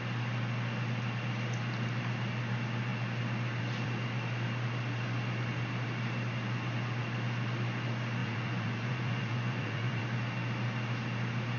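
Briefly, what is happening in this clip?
Steady low machine hum.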